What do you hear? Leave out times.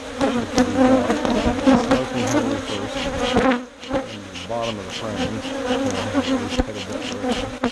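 Honeybees buzzing around an opened hive in a steady low hum, with scattered knocks and scrapes as hive boxes and frames are handled.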